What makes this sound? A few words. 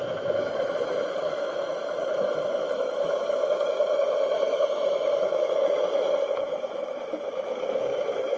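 boat motor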